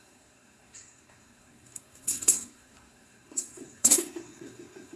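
Metal tools clinking and clattering against each other and the firebrick, loudest around two and a half seconds in and again at about four seconds, as a jeweller's blowtorch is picked up and lit. A steady flame hiss runs on after that.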